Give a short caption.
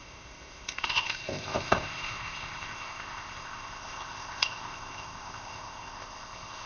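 Beaten egg sizzling in an oiled nonstick frying pan as a thin omelette sheet sets, with scattered clicks and taps of utensils and the pan being handled.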